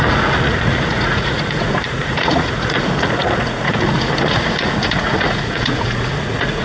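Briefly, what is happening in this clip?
Car driving over a rough gravel track, heard from inside the cabin: a steady low engine and tyre rumble with many sharp ticks and rattles scattered through it from the rough surface.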